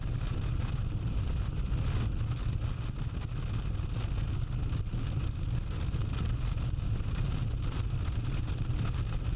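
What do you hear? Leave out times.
Cruiser motorcycle running steadily at highway speed, its low engine note mixed with wind noise on the microphone.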